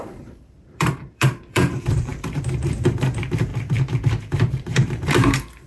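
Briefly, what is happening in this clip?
Scattered sharp clicks and taps of a screwdriver working a motherboard screw out of a steel PC chassis.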